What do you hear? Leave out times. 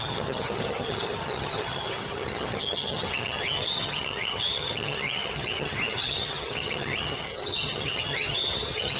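A mix of wild songbirds singing and calling in a forest, with many short high chirps and trills coming one after another, over a faint steady background noise.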